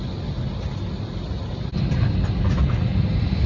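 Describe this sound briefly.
Steady low drone in an Airbus A321 cabin with the jet parked at the gate and its engines not yet started, the steady sound of the cabin air system.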